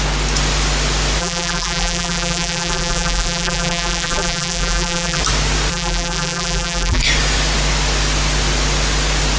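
Sparse computer keyboard keystrokes: a few faint, scattered clicks and one louder key press about seven seconds in, over a low steady electrical hum.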